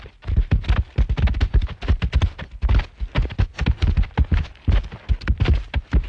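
A rapid, irregular series of knocks and thumps, several a second.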